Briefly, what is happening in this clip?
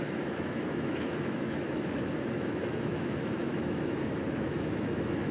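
Steady low mechanical hum and rumble that does not change.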